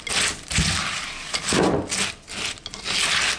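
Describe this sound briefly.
A spoon stirring cornflakes into melted chocolate in a ceramic bowl: repeated scraping against the bowl with the crackle of the flakes being broken up.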